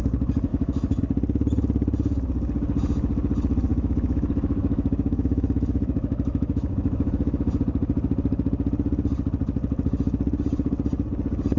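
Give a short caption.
A 250 cc single-cylinder four-stroke trail motorcycle running at low speed on a rough dirt path, with rattles and knocks from the bike over the bumps.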